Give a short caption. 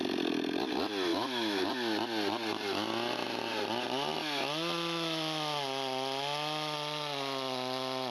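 Stihl 026 two-stroke chainsaw with a modified, opened-up muffler, idling.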